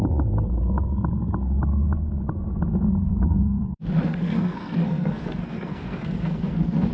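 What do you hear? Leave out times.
Prawn-trap line paying out over the side of a small rowboat as the trap sinks, with quick light ticks of the rope running through the hands and over the gunwale, under a steady low rumble of wind on the microphone. It opens with the tail of the splash as the trap hits the water.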